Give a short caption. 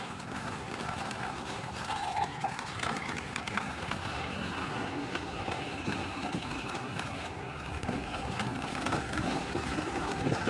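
Battery-powered children's ride-on quad running over dirt: a faint electric motor whine over the grinding of its plastic wheels, with steady outdoor noise.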